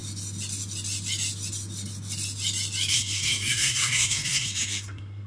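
Steel knife blade stroked back and forth on an oiled Fine India oilstone: a run of repeated gritty scraping strokes that stops about five seconds in.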